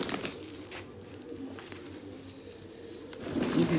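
Domestic pigeons cooing, with a short rustling clatter at the start as a bird is handled.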